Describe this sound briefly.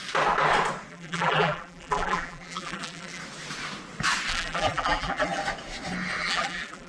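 Irregular clinks, knocks and rubbing of tools and metal parts being handled and shifted about, coming in a few short spells.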